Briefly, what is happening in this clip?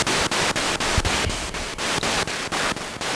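Radio 'spirit box' sweeping through stations.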